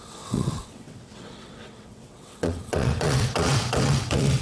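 Hammer tapping finish nails through a quarter-inch birch plywood back into the bookcase's edges. A quick run of sharp strikes, about four a second, starts a little past halfway.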